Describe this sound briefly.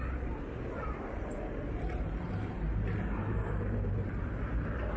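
City street traffic heard from a moving bicycle: cars and taxis driving close by, with a heavy low rumble of wind on the small camera's microphone that rises and falls.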